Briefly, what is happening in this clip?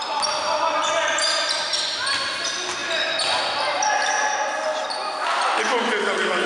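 Basketball being played in a large sports hall: sneakers squeaking on the wooden court, the ball bouncing, and players and onlookers shouting, all echoing in the hall.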